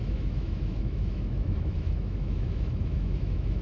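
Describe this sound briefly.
Steady road noise inside a car cruising on a rain-soaked expressway: a low, even rumble of tyres and wind with a hiss of wet spray.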